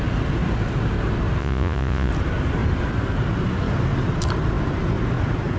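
Steady road traffic noise heard while riding along a busy city street.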